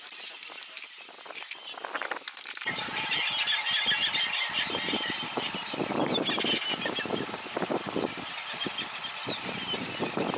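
Bush ambience: birds chirping and a steady high-pitched whine, with irregular rustling and crackling that starts about two and a half seconds in.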